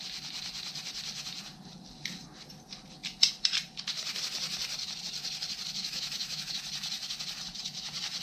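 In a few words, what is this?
rubbing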